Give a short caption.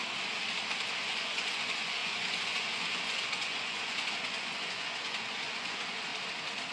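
HO scale Athearn Blue Box GP40 model locomotive running with a short freight train.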